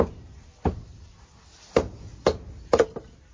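Six sharp striking blows at uneven intervals, each a hard knock with a dull thud beneath it, the last few coming close together.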